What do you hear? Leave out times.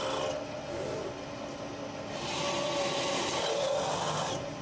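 Steel brake shoe drilling machine running, its drill spindles cutting holes in a steel brake shoe over a steady machine hum.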